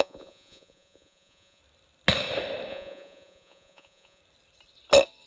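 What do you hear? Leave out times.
Umarex Gauntlet PCP air rifle being shot.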